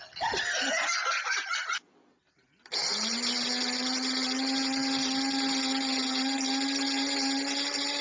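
A loud, rough burst of noise lasting under two seconds. Then, about two and a half seconds in, a small electric motor starts up, its whine rising briefly before settling into a steady hum with a hiss above it, like a running household appliance.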